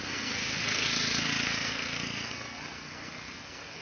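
A motor vehicle driving past, its engine and tyre noise swelling to a peak about one and a half seconds in, then fading away.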